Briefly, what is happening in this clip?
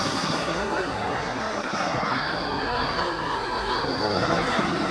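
Wind rushing over the microphone during a paraglider's descent, a steady loud roar that swells now and then. A thin high whistle wavers and glides in pitch above it for long stretches.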